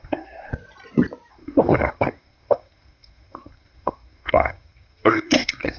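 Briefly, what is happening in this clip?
Close-range eating sounds.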